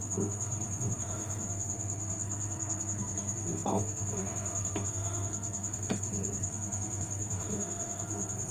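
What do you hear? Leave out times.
Silicone spatula folding flour into egg batter in a ceramic bowl.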